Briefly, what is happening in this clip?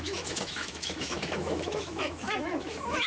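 Nine-week-old Japanese Chin puppies yapping at play.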